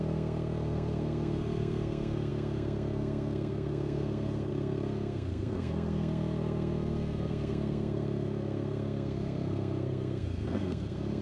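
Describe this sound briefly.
ATV engine running loud and close under way.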